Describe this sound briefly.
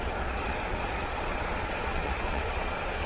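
Soldering torch flame running with a steady, even rushing noise as it heats silver solder to join a small ring onto a silver bangle.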